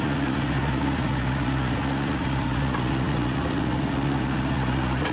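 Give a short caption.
Kubota U-45 mini excavator's diesel engine running steadily while the arm digs into brush and roots.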